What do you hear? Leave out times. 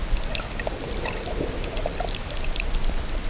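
Water sloshing and gurgling close to the microphone, over a steady low rumble, with scattered faint clicks.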